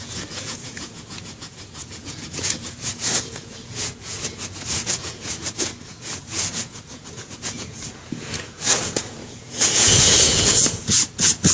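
Rubber eraser rubbing on paper in quick back-and-forth strokes, erasing a pencil line that was drawn too long. Near the end comes a louder stretch of brushing, followed by a few sharp knocks.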